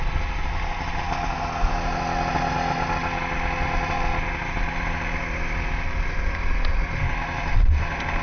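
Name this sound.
snowmobile engine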